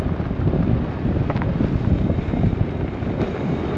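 Wind buffeting the camera microphone of a rider moving on an electric unicycle, over a steady low rumble from the tyre rolling on a loose dirt road.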